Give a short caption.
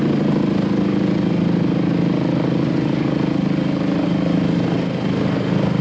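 Helicopter running steadily overhead, carrying a sling load on a long line.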